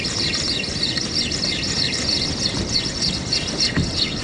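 Wind rumbling on the microphone over water lapping against a fishing kayak, with faint rapid high ticking throughout.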